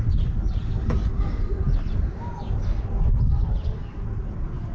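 Scattered bird chirps over a steady low rumble, with a single sharp knock about a second in.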